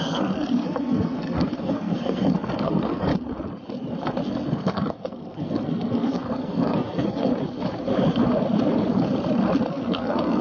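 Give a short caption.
Mountain bike ridden at race speed over dirt and grass tracks: tyres rumbling on the ground and the bike rattling over bumps with many small clicks, with wind buffeting the onboard camera's microphone.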